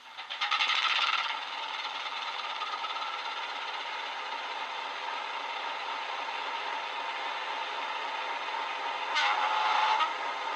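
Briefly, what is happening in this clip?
Sound decoder in a Dapol model Class 73 locomotive playing the Legomanbiffo Class 73 sound file through a small double speaker.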